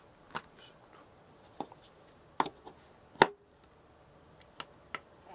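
About six sharp plastic clicks and taps, the loudest a little past halfway, as a power wire and its clip are fitted to a Lego Technic Hub.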